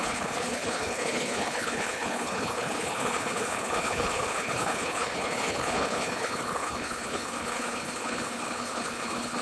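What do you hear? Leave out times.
Hair dryer running steadily: a constant blowing hiss with a faint motor whine.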